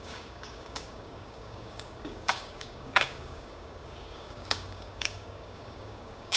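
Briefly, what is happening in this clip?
Gorilla Tape being pulled off the roll and torn by hand: several short rips and crackles.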